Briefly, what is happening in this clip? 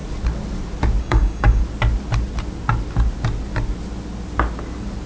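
A fork pricking puff pastry lining a tart tin.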